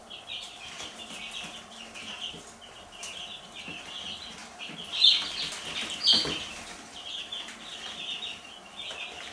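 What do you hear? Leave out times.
A brood of young domestic chicks peeping continuously, many short high calls overlapping, with a few louder peeps rising above the rest now and then.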